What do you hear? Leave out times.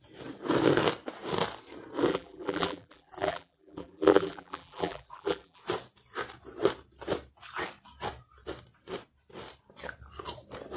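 Close-miked biting and chewing of fluffy carbonated ice.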